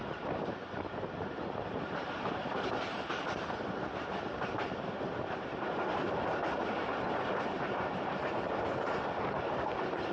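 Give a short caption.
Passenger train running at speed, heard from alongside the moving coach: a steady rush of wheels on the rails and passing air, with the clickety-clack of wheels over rail joints throughout.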